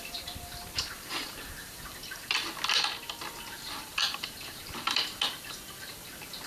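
Plastic Lego bricks clicking and clacking as pieces are handled and pressed onto a model: a handful of separate sharp clicks, the loudest about three seconds in.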